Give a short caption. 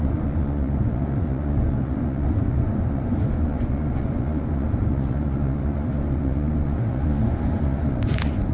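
Steady running noise inside the passenger cabin of a Norwegian Class 75 (Stadler FLIRT) electric multiple unit under way: a deep, even rumble of wheels on rail.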